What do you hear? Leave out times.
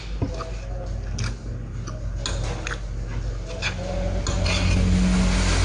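Metal spoon and fork clicking and scraping on a plate while gathering leafy greens.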